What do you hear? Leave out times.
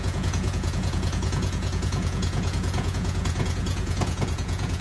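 Kohler CH18 V-twin engine running steadily after a head gasket replacement.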